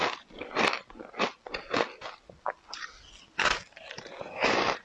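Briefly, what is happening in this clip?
Close-miked crunching and chewing of frosty, powdery purple ice.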